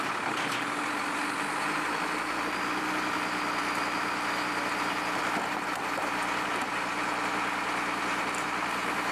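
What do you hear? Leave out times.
Wittke Express manual side-load garbage truck's diesel engine running steadily while stopped at the curb, with a few short knocks and clatters in the later part as a recycling cart is emptied into the side hopper and set back down.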